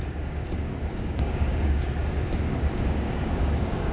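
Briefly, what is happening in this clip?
Strong wind buffeting the microphone.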